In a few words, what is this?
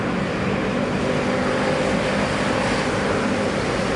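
road traffic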